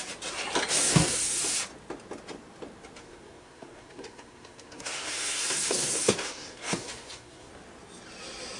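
Rustling and rubbing of packaging as statue parts are taken out of their box, in two spells of a second or two each, with a few light knocks.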